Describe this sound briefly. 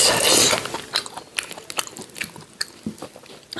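Close-miked eating sounds: biting, chewing and smacking on cooked goat head meat.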